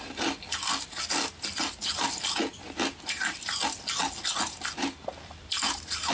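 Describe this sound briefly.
Thin sheets of ice being bitten and chewed close to the microphone.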